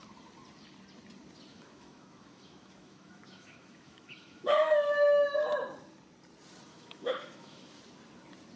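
An animal calling: one loud, pitched, drawn-out cry lasting just over a second about halfway through, then a short second cry about two seconds later.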